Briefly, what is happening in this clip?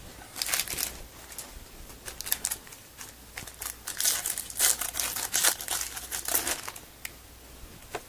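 Foil wrappers of Topps baseball card packs crinkling and tearing as the packs are ripped open by hand. It comes in irregular bursts, with a few sharp, louder tears.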